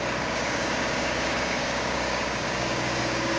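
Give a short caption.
Mitsubishi 4D30 four-cylinder diesel engine idling steadily with the hood open. The owner judges that its valve clearances have grown too wide and need adjusting.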